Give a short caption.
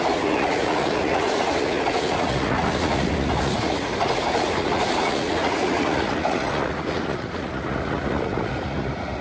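Pakistan Railways Green Line express passing at speed. Its diesel locomotive sounds its horn in a long blast, a short one.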